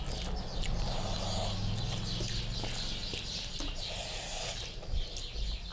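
Close-miked eating sounds: fingers squishing and mixing rice with dal on a paper plate, and wet chewing, a run of small sticky clicks over a low steady hum.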